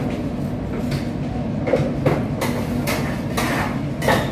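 A knife cutting down through a crumbly baked cake and scraping against the cardboard cake board beneath: a series of short scrapes and crunches.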